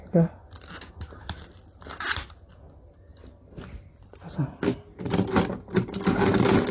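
Hard plastic toy parts of a DX Goseiger combining robot handled and clicked together: scattered small clicks, a sharp snap about two seconds in, then a dense run of plastic rattling and clattering near the end as the shark piece is fitted onto the robot.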